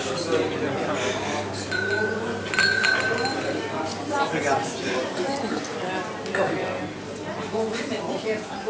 Porto, Taylor's wine factory, tasting room - taylor's tasting room
visitors sitting at tables, tasting porto wine samples. talking to waiters who explain the details about each bottle. tourists of many different countries. sort of high-class atmosphere.